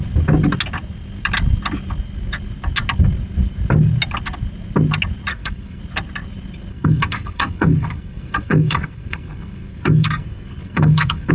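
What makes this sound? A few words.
wrench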